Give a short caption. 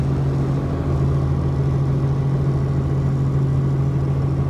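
Helicopter engine and rotor running with a loud, steady low hum, heard from inside the cabin as the helicopter comes down low over a grass field to land.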